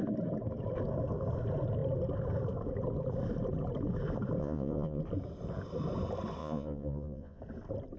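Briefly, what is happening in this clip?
A diver breathing through a regulator underwater.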